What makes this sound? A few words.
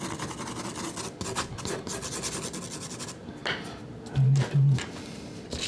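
pastel stick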